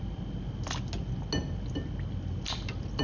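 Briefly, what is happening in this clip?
Water dripping and small plops and clicks, scattered and irregular, as ingredients are put into a pot of water on the stove.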